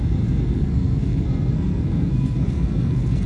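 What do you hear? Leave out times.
Steady low rumble of engine and airflow noise inside the cabin of a Boeing 737-900 on its approach, with faint steady tones above the rumble.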